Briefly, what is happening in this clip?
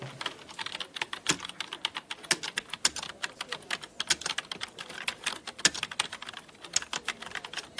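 Typing on a computer keyboard.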